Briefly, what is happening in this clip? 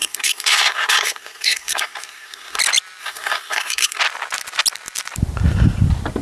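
Irregular plastic clicks and scrapes as a Ford F-150's plastic radiator support cover is pressed down and its push-pin retainer clips are worked back into place.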